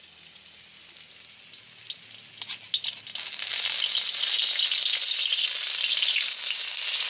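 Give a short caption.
Chili curry paste frying in hot oil in a metal wok. The sizzle starts quieter.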